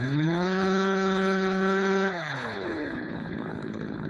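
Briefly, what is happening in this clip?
A few scattered knocks and clicks.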